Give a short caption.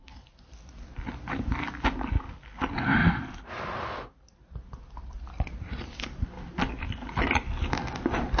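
Close-miked chewing of a mouthful of rice and spicy braised cutlassfish: wet mouth smacks and rapid small clicks.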